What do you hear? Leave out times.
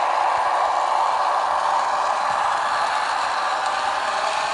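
Two Märklin HO-scale ALCO Union Pacific model diesel locomotives, both powered, running with a freight train: a steady whir and rattle of motors and wheels on the track, its pitch drifting slightly.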